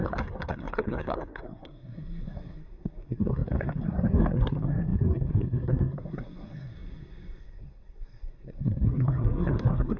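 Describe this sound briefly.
Scuba diver breathing through a regulator underwater.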